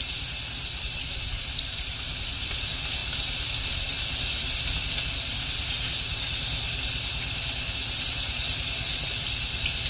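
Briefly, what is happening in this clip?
Insects chirring in a steady, high-pitched chorus.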